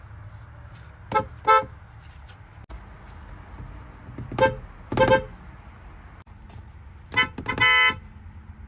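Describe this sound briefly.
Kia car horns from several different cars, sounded from the steering-wheel pad.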